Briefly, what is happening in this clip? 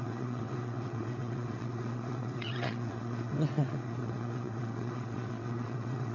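Clear plastic packaging crinkling and rustling as a plush bear is pulled out of its bag, over a steady low hum.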